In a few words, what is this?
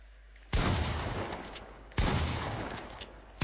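gunshot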